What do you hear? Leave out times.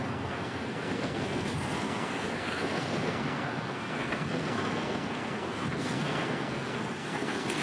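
CSX double-stack intermodal train's well cars rolling past close by: a steady, loud rumble and clatter of wheels on the rails, with brief high wheel squeals now and then.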